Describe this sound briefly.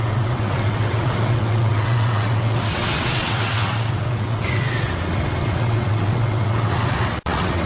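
Thermoforming production machinery running.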